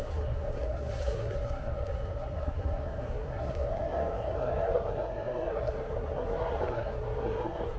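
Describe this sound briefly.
Legacy Fleet BART train car running at speed, heard from inside the passenger cabin.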